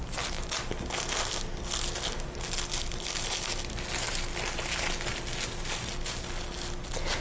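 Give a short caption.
Plastic cling film crinkling and crackling as it is pulled and pressed tightly around a sandwich by hand.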